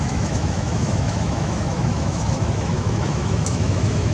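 Steady low rumbling noise with an uneven level, with a few faint clicks, one about three and a half seconds in.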